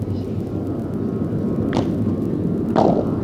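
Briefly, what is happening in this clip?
Padel rally.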